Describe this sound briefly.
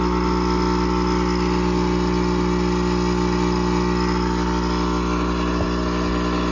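A few clicks and knocks as the capsule holder is fitted into a Dolce Gusto capsule coffee machine.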